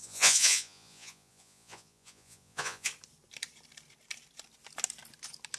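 Hot Wheels plastic blister pack being handled, crinkling, with a loud burst of crackling about half a second in. Scattered sharp clicks follow.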